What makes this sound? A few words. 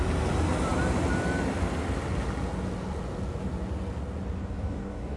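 truck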